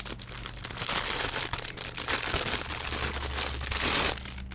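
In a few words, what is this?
plastic bag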